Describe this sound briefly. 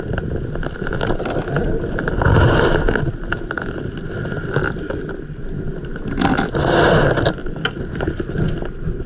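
Small waves lapping against an inflatable paddleboard, with about four louder bursts of rustling and knocking as a fishing line and rig are handled on the board.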